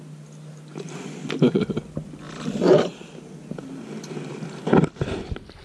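A hooked crappie jumping and thrashing at the surface beside the boat, with several loud splashes, the loudest about two and a half seconds in.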